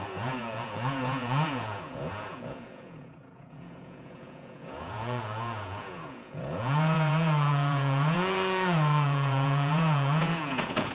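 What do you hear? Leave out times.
Chainsaw cutting high in a tree, revving up and down in two long bursts with a short drop to idle between them.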